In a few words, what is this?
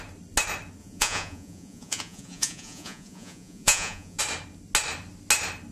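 forging hammer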